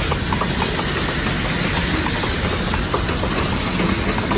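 Freight train of covered hopper cars rolling past close by: a steady, loud rumble of steel wheels on the rails with scattered short clicks and clacks.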